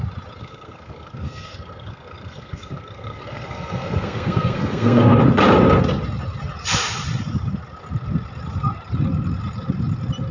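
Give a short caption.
Diesel dump truck running with its bed raised, a low uneven rumble under a steady thin whine.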